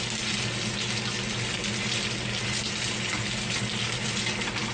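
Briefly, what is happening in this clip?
Frozen dumplings sizzling as they pan-fry in oil. Wooden chopsticks click against the pan as they are turned.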